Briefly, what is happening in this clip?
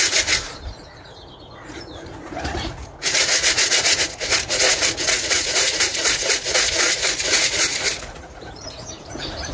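Rapid, even rattling of pigeon feed being shaken in a tin to call the birds in, in two long spells with a pause between.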